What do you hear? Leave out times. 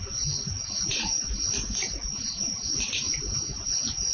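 Computer mouse button clicks.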